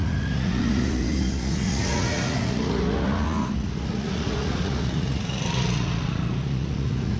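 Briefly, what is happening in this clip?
A string of small motorbikes and a scooter riding past one after another, each engine note rising and falling in pitch as it comes up and goes by.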